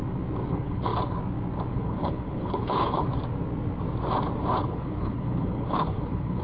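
Screech owl scooting on the nest-box floor with her belly and feet, making short irregular scraping and scratching noises, about half a dozen in all; this is instinctive nest-scraping behaviour. A steady low hum runs underneath.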